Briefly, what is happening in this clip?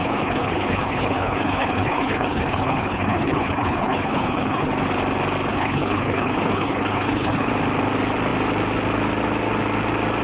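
Yamaha XT250's single-cylinder four-stroke engine running steadily while riding.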